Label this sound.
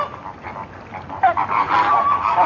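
goose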